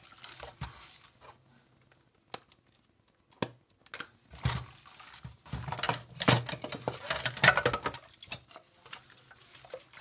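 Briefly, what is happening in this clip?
Dishes and a metal pot clattering in a stainless-steel sink.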